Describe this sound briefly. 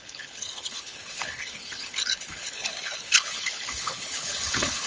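Dry grass and a carried bundle of cut brush rustling and crackling against a person walking through a tall-grass field, with scattered footstep crunches on stony ground.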